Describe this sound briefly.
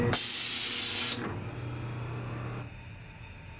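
Spray gun of a Spraymation automatic test panel machine making painting strokes.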